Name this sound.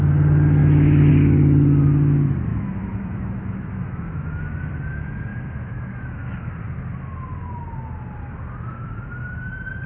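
siren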